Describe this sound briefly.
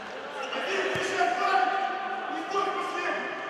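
Futsal match in a large sports hall: voices calling out across the court, with occasional thuds of the ball being kicked and bouncing on the hard floor, all echoing in the hall.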